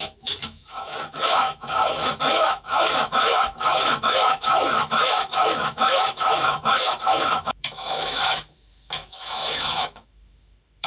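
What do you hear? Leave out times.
Rusty steel blades of old giant scissors scraping against each other in repeated strokes.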